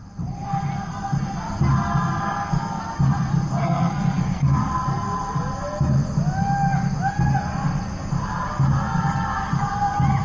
Tengatangi, Atiu Island, Cookinseln - Evening in the village.
People singing and drumming somewhere in the village. Recorded with a Sound Devices 702 field recorder and a modified Crown - SASS setup incorporating two Sennheiser mkh 20 microphones.
Kūki Āirani